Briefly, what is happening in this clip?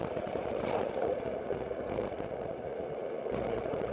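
Aprilia Sport City scooter's engine running with road noise as it moves off from a stop and rides through an intersection.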